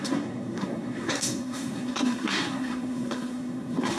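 A few short clicks and knocks from an Evenflo Pivot stroller being handled, its parts and latches being worked by hand; the loudest knock comes about two and a half seconds in.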